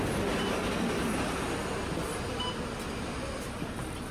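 Public bus engine running with road traffic noise while passengers board, louder for the first second or so and then easing. Two short high beeps come from the bus's fare card reader as cards are tapped, one early and one past halfway.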